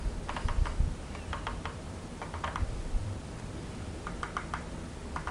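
The controls of a handheld Autec industrial crane radio remote transmitter clicking as they are worked by hand: short clusters of three or four sharp clicks, about six clusters, over low handling rumble.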